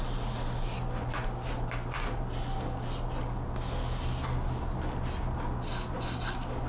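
Aerosol can of Ballistol cleaner hissing in several short spray bursts, with a few light clicks of handled metal parts between them.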